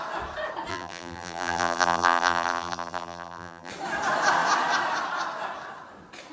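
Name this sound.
laughter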